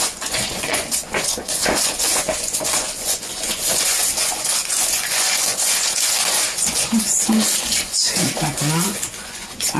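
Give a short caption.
Loose paper pieces and a paper doily rustling and crinkling as they are handled and laid down.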